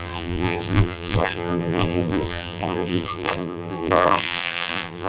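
Scattered sharp clicks and light taps of a table knife and dough pieces being handled on a marble countertop, with a short rustling patch about three and a half seconds in.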